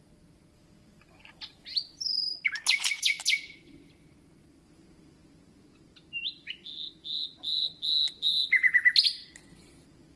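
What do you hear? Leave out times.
Common nightingale singing.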